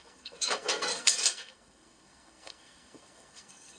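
Metal elevator fixture parts (button plates and faceplate frames) clinking and rattling as they are handled. A sharp click comes at the start, then a burst of clattering lasting about a second.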